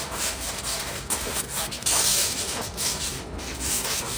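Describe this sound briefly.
Hand sanding a truck's front bumper and its body filler with a sanding block.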